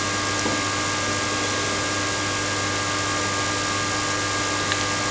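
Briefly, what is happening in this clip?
Steady low electrical hum with a faint hiss.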